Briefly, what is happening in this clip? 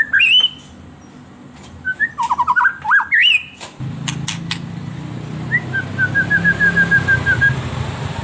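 White-rumped shama (murai batu) singing about eight short phrases of quick rising and falling notes, with pauses between them.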